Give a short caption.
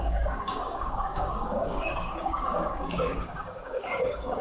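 Four faint, sharp computer mouse clicks, spaced irregularly, over near-silent room tone.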